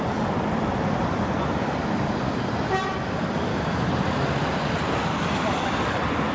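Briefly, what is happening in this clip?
Busy city street noise: a steady rush of road traffic with car engines, mixed with people's voices.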